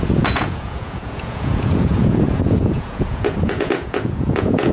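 Light metallic clicks and taps of thin metal rods knocked against each other, a dozen or so short ticks that bunch up near the end, over a steady rumble of wind on the microphone.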